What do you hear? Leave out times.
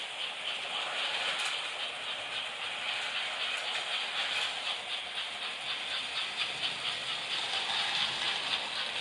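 American Flyer S-gauge toy trains running on sectional metal track: a steady rattling clatter of wheels, cars and motors with a fast, even clicking rhythm.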